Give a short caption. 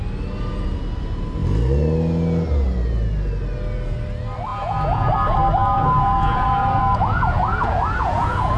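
Several sirens sounding together, as fitted to cars in a parade.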